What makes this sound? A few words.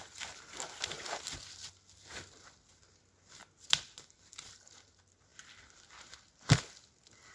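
branches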